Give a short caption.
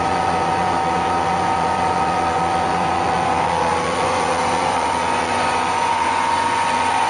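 Servo-driven label die-cutting and rewinding machine running, a steady mechanical whine made of several tones.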